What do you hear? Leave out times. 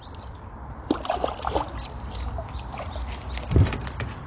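A hooked crucian carp being netted: water splashes and trickles as the landing net scoops the fish and lifts it from the pond.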